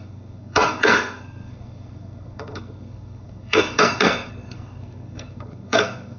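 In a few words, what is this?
hammer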